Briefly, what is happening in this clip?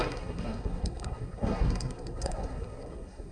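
Earthquake simulator room shaking.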